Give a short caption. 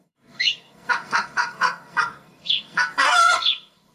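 A chicken cackling in two rounds of short, sharp clucks, each round ending in a longer drawn-out call.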